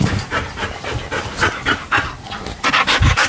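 A husky panting close to the microphone in quick short breaths, louder in the last second.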